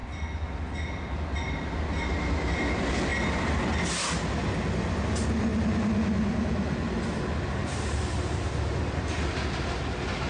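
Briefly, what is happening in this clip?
BNSF freight train passing.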